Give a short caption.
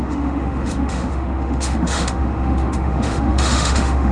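JR Shikoku 2000-series diesel multiple unit heard from inside the driver's cab, rolling into a station with a low engine and running rumble and a steady drone. Irregular clicks and clunks come from the wheels passing over points and rail joints.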